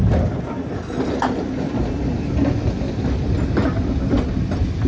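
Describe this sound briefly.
PCC streetcar rolling slowly over track crossings: its steel wheels clack over the joints and frogs.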